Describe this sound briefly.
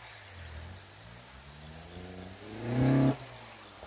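1971 Toyota Celica TA22's 1.6-litre 2T-B four-cylinder, running twin Solex carburettors and the stock exhaust, accelerating hard through the gears toward the listener.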